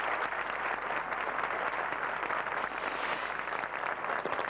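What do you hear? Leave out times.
Stadium crowd applauding, a steady dense din of clapping.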